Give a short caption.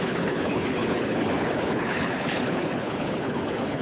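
Diesel freight locomotive's air horn blowing for a grade crossing: a short note.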